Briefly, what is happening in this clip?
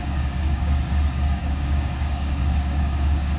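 Steady low drone of a Trinity Railway Express commuter train heard from inside the coach as it moves slowly, with a few steady humming tones above it and no wheel clicks.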